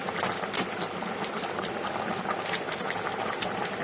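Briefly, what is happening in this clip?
Coconut-milk stew of green jackfruit and pork ribs boiling in a pan, bubbles popping in a steady crackle.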